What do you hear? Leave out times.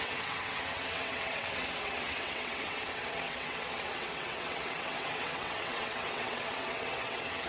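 Hoover React Powered Reach upright vacuum cleaner running steadily as it is pushed over a tile floor: an even suction rush with a thin, steady high whine above it.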